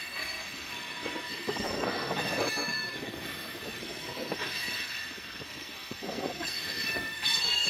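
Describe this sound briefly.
Freight train's grain hopper cars rolling through a curve, their wheels squealing in shifting high-pitched tones, with scattered knocks from the wheels.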